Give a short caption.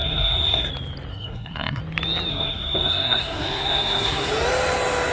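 High-pitched whine of an Avanti 80 mm electric ducted fan RC jet on the runway, its pitch dipping and rising with throttle changes.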